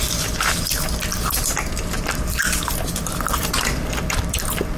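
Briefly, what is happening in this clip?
Chewing gum right up close to the microphones: a steady run of small, irregular mouth clicks and smacks from closed-mouth chewing.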